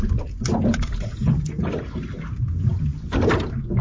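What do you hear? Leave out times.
Water slapping against a small boat's hull, with scattered clicks and knocks from a fish and tackle being handled in the boat.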